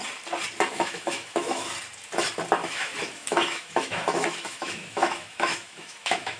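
Chopped onions sizzling in hot oil in a steel pan while a ladle stirs them, scraping against the pan about twice a second.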